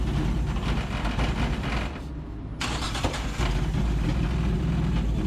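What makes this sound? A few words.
car engine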